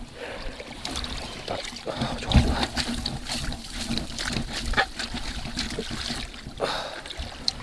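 Irregular water splashing and sloshing from people wading and working a hand scoop net in a shallow stream.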